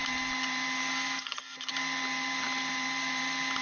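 Power drill driving a screw through a thin plastic sheet into a wooden block, its motor running steadily, with a brief burst of high hiss between one and two seconds in.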